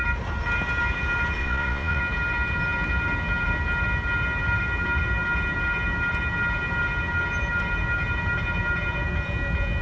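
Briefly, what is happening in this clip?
Railroad grade-crossing warning bell ringing steadily while the crossing gates lower.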